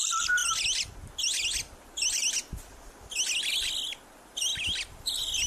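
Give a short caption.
Budgie chicks begging while being spoon-fed.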